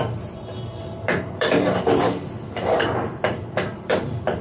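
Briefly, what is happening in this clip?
Spatula stirring green-banana peel paste frying in a pan, with irregular clinks and knocks of the utensil against the pan.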